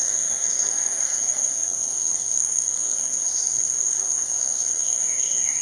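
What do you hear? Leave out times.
Steady high-pitched insect drone, with faint scattered bird chirps over it.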